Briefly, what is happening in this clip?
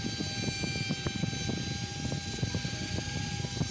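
A running motor: a steady mechanical whir with a slightly wavering tone over a rough low rumble.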